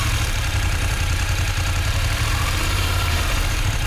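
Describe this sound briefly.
Motorcycle engine running at low revs as the bike rolls slowly at walking pace, a steady low drone.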